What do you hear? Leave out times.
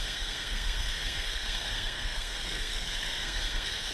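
Water rushing and hissing along the hull of a Laser dinghy sailing fast in strong wind, with wind buffeting the camera's microphone as a low rumble.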